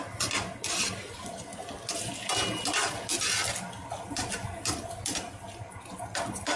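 Diced guanciale frying in a pan, sizzling with irregular sharp pops and crackles of spattering fat as it renders.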